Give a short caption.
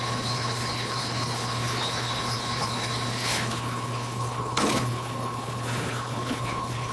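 Hot air rework station blowing a steady hiss onto a MacBook logic board to reflow small surface-mount resistors, over a steady low hum and a thin steady tone.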